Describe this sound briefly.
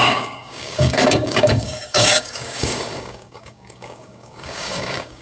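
Handling noise from a gloved hand working the flame sensor out of a gas furnace's burner assembly: rustling with sharp metal clicks.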